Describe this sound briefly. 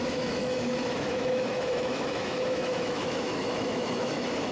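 Freight train passing close: an EH500 electric locomotive hauling a long train of container wagons.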